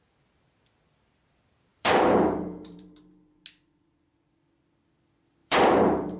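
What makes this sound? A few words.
pistol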